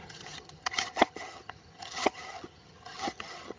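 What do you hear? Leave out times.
A large kitchen knife slicing through a raw green cabbage onto a wooden chopping board: crisp crunching cuts with sharp knocks of the blade on the board.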